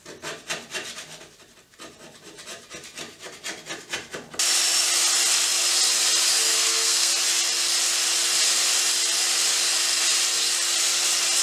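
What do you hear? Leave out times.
A hand blade scraping dried glue off a glued-up panel of wood strips in irregular rasping strokes.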